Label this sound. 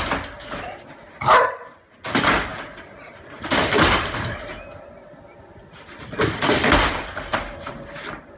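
dog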